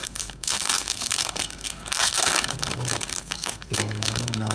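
Foil wrapper of a trading card pack being torn and peeled open by hand: a dense, irregular crinkling crackle.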